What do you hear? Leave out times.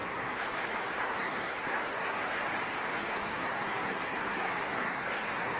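Concert audience applauding steadily after the final chord, the clapping even and sustained throughout.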